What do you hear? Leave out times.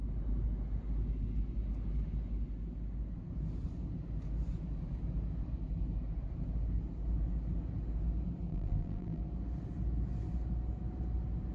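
Car driving along a snow-covered road: a steady low rumble of tyres and engine, with a faint whine that rises slowly in pitch.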